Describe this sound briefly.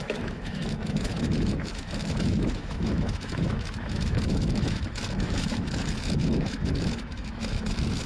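Bicycle tyres rolling over a leaf-covered dirt trail: a continuous crackle of dry leaves and twigs with small rattles and knocks from the bike over bumps. Wind buffets the microphone in uneven low swells.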